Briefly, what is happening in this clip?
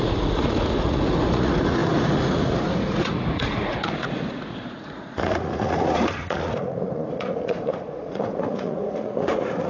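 Skateboards rolling on rough pavement, with sharp pops and the clack of wheels and trucks landing as tricks are done, several times over.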